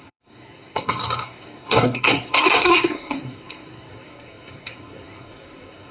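Aluminium pressure cooker lid being put on and closed: a short metal scrape about a second in, a cluster of clinks and knocks between two and three seconds, and a small click near five seconds.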